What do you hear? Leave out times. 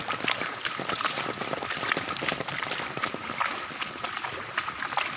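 Footsteps splashing and wading through shallow floodwater flowing over a paved path, each step a short splash, over a steady wash of running water and rain.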